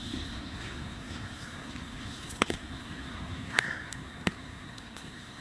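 Wood fire crackling under an iron griddle, with a few sharp pops, and a crow cawing once about three and a half seconds in.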